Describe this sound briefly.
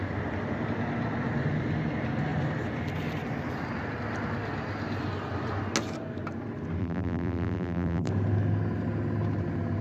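Car engine driving along with throttle burps: steady engine and road noise.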